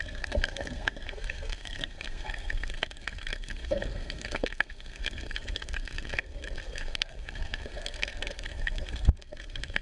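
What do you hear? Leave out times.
Water swirling and rushing around a camera filmed underwater, a steady muffled wash with a heavy low rumble and a few brief knocks.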